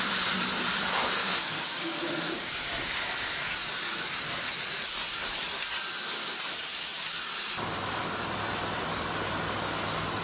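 Pressure washer spraying water onto a muddy skid steer: a continuous hissing spray. The sound changes abruptly about one and a half seconds in, and a low steady hum comes in near the end.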